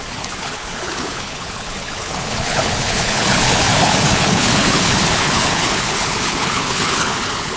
Olympic National Park, Washington, Beach Headlands - Waves over Tidepool Rocks, Headlands North of Third Beach
Olympic National Park 3rd Beach - Waves over Tidepool Rocks